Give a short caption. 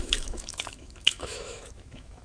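Close-miked eating sounds: a mouthful of chicken biryani being chewed.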